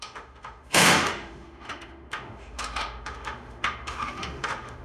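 A loud clunk about a second in, then a string of light, irregular metallic clicks and taps as a wrench and parts are worked at a motorcycle's rear wheel hub and axle.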